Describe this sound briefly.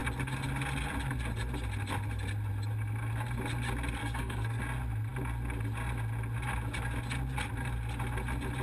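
Off-road race vehicle's engine running hard, heard from a hood-mounted camera, with knocks and rattles from the rough dirt track.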